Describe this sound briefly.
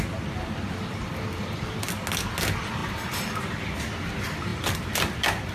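Chef's knife cracking through a raw spiny lobster's shell.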